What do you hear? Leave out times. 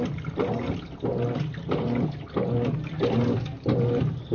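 Consul 16 kg top-load washing machine agitating a load of jeans.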